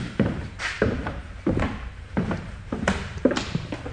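Footsteps of several people walking on a bare concrete floor, a quick, uneven run of steps.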